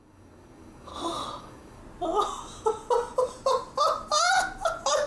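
A woman's voice: a quick audible breath, then a run of short laughing, exclaiming sounds, about four a second, with one drawn-out rising and falling cry in the middle.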